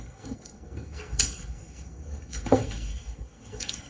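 Eating by hand: chewing and mouth sounds, with a few short clicks and scrapes as fingers work rice against a metal plate, about one a second.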